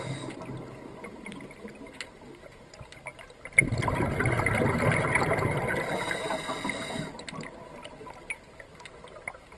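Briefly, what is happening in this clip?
Scuba diver breathing underwater through a regulator.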